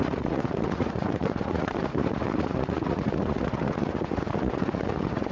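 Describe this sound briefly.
Wind buffeting the microphone of a camera on a moving motorcycle, a steady dense rush with rapid flutter, over the motorcycle's running and road noise.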